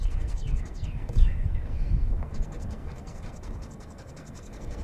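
Scratching the coating off a scratch-off lottery ticket in quick repeated strokes. Squeaky short scrapes come in the first two seconds, then faster, finer scratching follows.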